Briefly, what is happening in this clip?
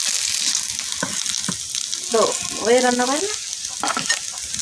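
Taki fish (spotted snakehead) frying in hot oil in an iron karahi, sizzling faintly, with short clicks and scrapes of a steel spatula against the pan as the fried pieces are lifted out.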